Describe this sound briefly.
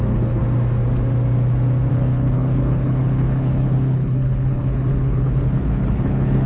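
VW Golf 7 GTI TCR's turbocharged four-cylinder engine pulling hard under acceleration, heard on board with tyre and wind noise.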